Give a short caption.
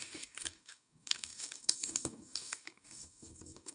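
Origami paper rustling and crinkling as hands fold it and press the creases flat, in soft, irregular crackles and taps.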